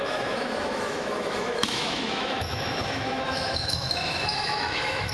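Basketball game sounds on an indoor court: the ball bouncing and players calling out, with a sharp knock about one and a half seconds in.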